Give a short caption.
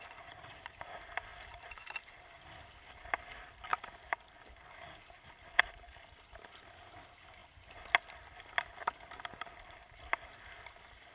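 Kayak paddling on choppy sea: a low steady wash of water and wind against the hull, broken by frequent short, sharp clicks and splashes from the paddle blades and drips striking the boat.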